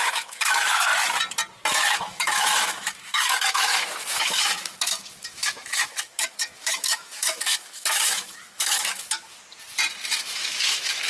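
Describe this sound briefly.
Irregular scraping and rubbing against a cement wall inside a concrete manhole, with a few sharp clinks.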